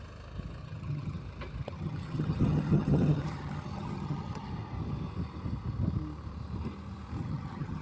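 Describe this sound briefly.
Diesel engine of a JCB Loadall telehandler running steadily while it works a round hay bale.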